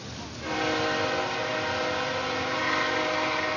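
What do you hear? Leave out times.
Diesel freight locomotive's air horn sounding a series of blasts.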